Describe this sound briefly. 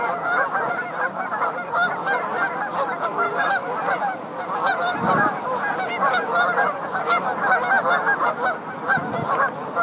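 A large flock of Canada geese honking continuously, many calls overlapping.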